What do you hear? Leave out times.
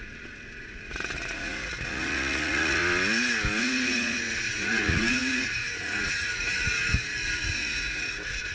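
1975 Kawasaki KX400's single-cylinder two-stroke engine being ridden hard, its revs climbing and dropping again and again as the throttle opens and closes.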